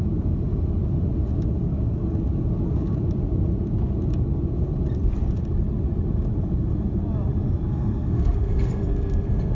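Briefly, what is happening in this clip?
Airbus A330-300 cabin noise from a seat over the wing on final approach and landing: a steady, loud low rumble of the jet engines and rushing air. It carries on as the airliner touches down and rolls along the runway.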